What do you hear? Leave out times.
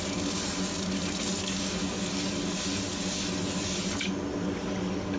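Small gas forge burner running with a steady low roar and hum.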